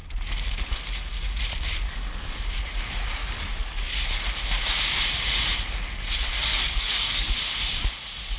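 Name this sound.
wind noise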